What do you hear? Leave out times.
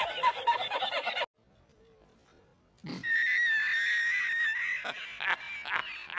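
Laughter edited in as a joke.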